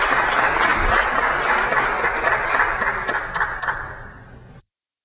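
Applause: a crowd clapping, dying away over the last second or so, then cutting off abruptly into complete silence near the end.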